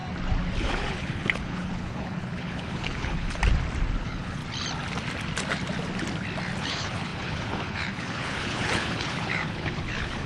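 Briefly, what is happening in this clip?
Outdoor ambience by open water: a low steady rumble with a few faint short calls and clicks.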